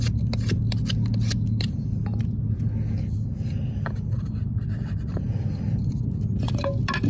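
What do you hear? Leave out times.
Knife carving wood on a bow-drill set to cut a fresh divot in the hearth board and shape the spindle.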